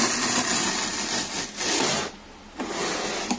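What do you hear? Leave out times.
Hands handling a cardboard shipping box, scraping and tapping on it.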